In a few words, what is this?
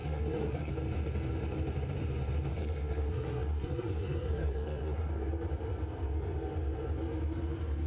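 gas burner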